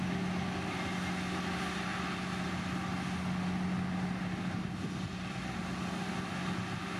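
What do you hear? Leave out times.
Heavy road-construction machine's diesel engine running steadily, a constant low drone with no revving.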